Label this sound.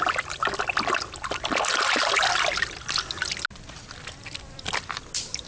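water splashing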